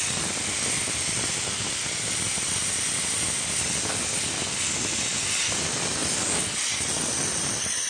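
Glassworking torch flame hissing steadily as it heats a glass tube on a glass lathe; the hiss stops abruptly near the end.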